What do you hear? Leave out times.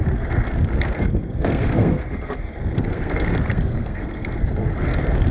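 Mountain bike rattling down a dirt forest trail: tyre noise and wind buffeting the camera microphone, with frequent knocks and clatter from the bike over bumps.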